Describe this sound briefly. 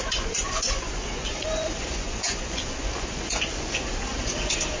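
Irregular sharp clicks and taps of snail shells and fingers against steel plates while eating rice and snails by hand, a few of them louder than the rest.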